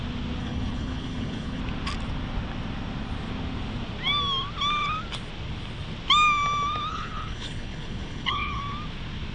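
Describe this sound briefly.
A tabby stray cat meowing over and over while being petted.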